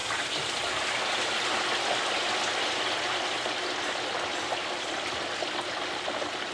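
French fries frying in a commercial deep fryer: the hot oil sizzles and bubbles in a steady hiss once the wire basket goes in. There is a dull knock at the start and another near the end.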